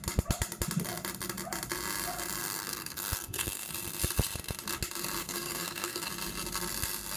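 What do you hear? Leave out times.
MIG welding arc crackling and sizzling as the differential's gears are welded solid to lock the diff. It comes in separate beads with short pauses.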